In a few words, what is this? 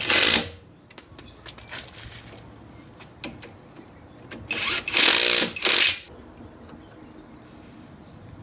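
impact driver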